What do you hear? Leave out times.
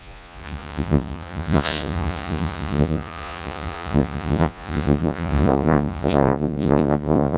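Wind buffeting the microphone in irregular gusts, loud and low, with no machine running.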